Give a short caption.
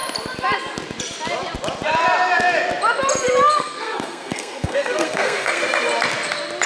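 Basketball game in a gym: a basketball bouncing on the court amid indistinct shouts and calls from players, coaches and spectators, all echoing in a large hall.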